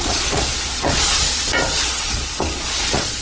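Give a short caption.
Wooden spoon stirring okra and chicken masala in a stainless-steel pan over a steady sizzle of hot oil, with the spoon knocking against the pan.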